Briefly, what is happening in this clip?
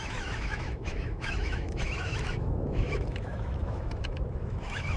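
Daiwa Tatula baitcasting reel being cranked in irregular spells, a rasping whir broken by short pauses, over a steady low rumble.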